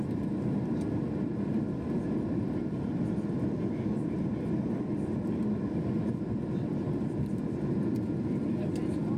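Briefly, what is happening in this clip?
Cabin noise of an Airbus A220-300's Pratt & Whitney PW1500G geared turbofans at takeoff thrust, heard from inside the cabin: a loud, steady, deep rush through the takeoff roll and liftoff into the climb.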